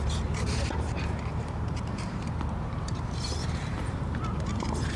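Tennis ball being struck during a rally: a sharp, loud pop about half a second in and a fainter one near the end, over a steady low outdoor hum.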